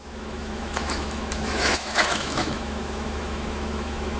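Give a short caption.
Scattered light knocks and scrapes of hands handling things, over a steady low hum.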